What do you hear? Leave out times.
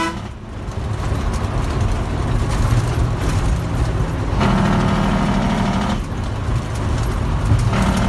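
Heavy truck's diesel engine running on the move, heard from inside the cab.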